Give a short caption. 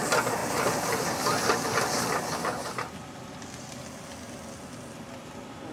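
Stir-frying: vegetables sizzling in hot oil with a metal ladle clanking and scraping against the pan.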